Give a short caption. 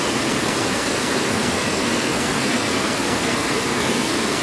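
Water spilling over a river weir and crashing into the pool below, a steady, unbroken rushing.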